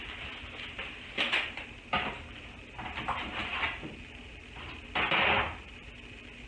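Scattered handling sounds at a kitchen sink: light knocks, clinks and rustles of items being moved about, with one louder short clatter about five seconds in.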